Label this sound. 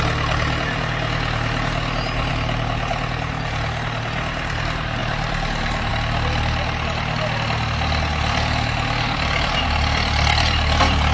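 tractor engine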